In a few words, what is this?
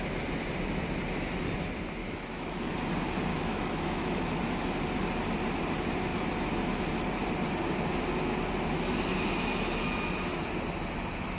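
bus engine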